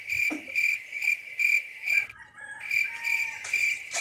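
High, even-pitched insect chirping, repeated about three times a second, with a short break about two seconds in.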